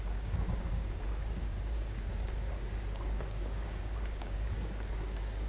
Portugal - Lago Azul Fluvial Beach structure
Lago Azul fluvial beach structure balacing on water, waves and a nearby buldozer in the background. Recorded with a pair of DYI Primo 172 capsules in AB stereo configuration onto a SD mixpre6 audio recorder.